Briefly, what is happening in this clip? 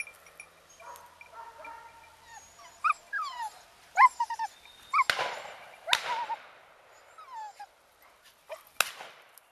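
English cocker spaniel whining and yipping in many short, high calls, among repeated bursts of noise.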